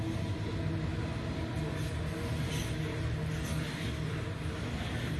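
Loaded coal hopper wagons of a long freight train rolling past: a steady low rumble of steel wheels on rail, with a few sharp clicks and knocks. The hum of the locomotive that has just passed dies away about half a second in.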